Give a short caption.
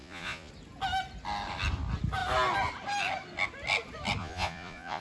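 A flock of flamingos calling.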